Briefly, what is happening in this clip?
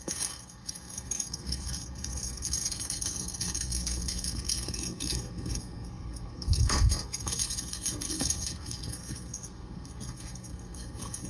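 A feather cat toy is flicked and dragged over a rug, giving faint rustling and light clicking in short, irregular bursts.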